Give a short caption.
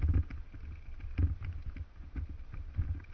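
Low wind rumble on a handlebar-mounted camera, mixed with the rattle and scattered knocks of a mountain bike riding over rough, cracked pavement.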